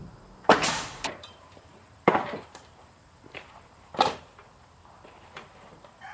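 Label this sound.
nail gun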